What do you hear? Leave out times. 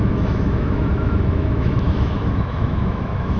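Car engine idling, heard from inside the cabin as a steady low rumble.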